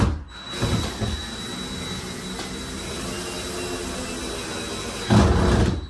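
Cordless drill driving a long screw through the wall to the outside, its motor running steadily under load for several seconds. There are heavier thumps at the start and about five seconds in.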